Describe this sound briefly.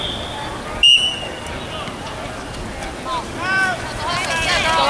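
Outdoor soccer-field sound.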